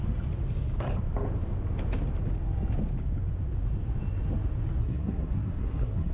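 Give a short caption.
Wind buffeting the microphone of a moving bicycle, a steady low rumble.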